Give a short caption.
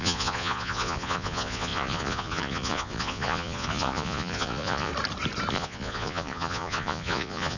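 A litter of puppies eating from a shared bowl of soaked food: a dense, irregular patter of wet lapping, slurping and chewing clicks.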